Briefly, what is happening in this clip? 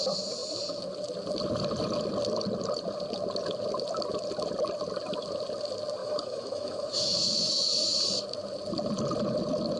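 Scuba diver breathing through a regulator underwater.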